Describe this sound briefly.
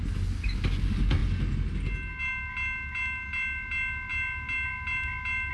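Rail Runner bilevel commuter train passing at speed, with wheels rumbling on the rails.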